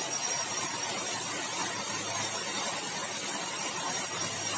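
Sawmill band saw running and cutting keruing timber, a steady high-pitched hiss of the blade in the wood, briefly louder near the end.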